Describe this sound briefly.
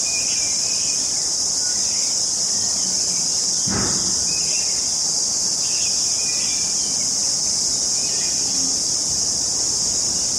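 Steady high-pitched chorus of crickets trilling without a break.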